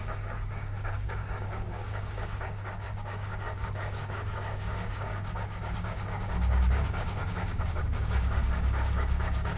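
Pastel pencil scratching on paper in many short shading strokes, over a steady low electrical hum.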